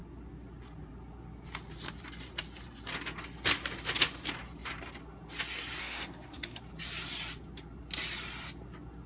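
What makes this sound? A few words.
knife blade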